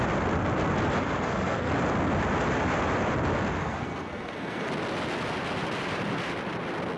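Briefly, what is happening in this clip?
Steady rush of wind on the microphone of a moving motorcycle, with road noise beneath.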